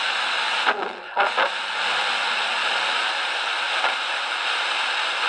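Small FM radio speaker hissing with loud static as the tuning knob is turned between stations on weak reception. The hiss briefly breaks up about a second in.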